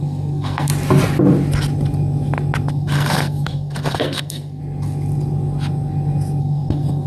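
Knife prying and scraping fresh coconut meat away from the inside of the shell: two spells of crunching, tearing scrapes and a few sharp clicks of the blade against the shell, over a steady low hum.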